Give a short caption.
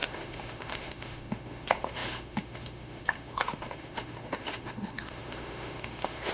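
Close-miked eating of a seafood boil: wet chewing, lip smacks and crunches, heard as irregular sharp clicks and crackles.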